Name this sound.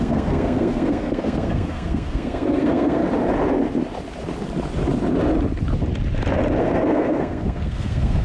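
wind and snow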